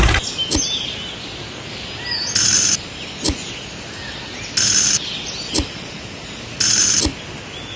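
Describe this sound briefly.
Outdoor ambience with small birds chirping.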